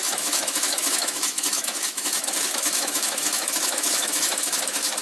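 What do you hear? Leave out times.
Automatic incense-stick making machine running.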